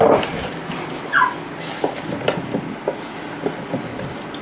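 Parboiled potato chunks clattering into a nonstick air-fryer basket, followed by light knocks and scrapes as they are spread out with a utensil.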